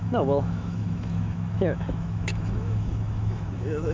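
A man's short shouted curses, three of them a second or two apart, cursing in dismay over a camera that has just smashed. Under them runs a steady low hum, with a single sharp click about halfway through.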